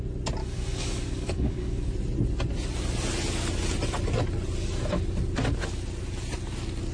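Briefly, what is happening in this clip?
Hyundai Tucson engine idling, a steady low hum heard from inside the cabin. Several short sharp clicks break over it as the steering-column stalk and dashboard switches are worked.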